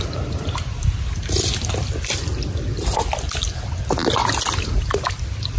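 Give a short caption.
Wet mud squelching, with scattered drips and sharp little clicks and pops.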